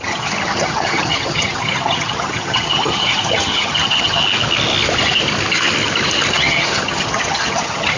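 Shallow stream trickling over gravel and pebbles, a steady water sound with small scattered clicks.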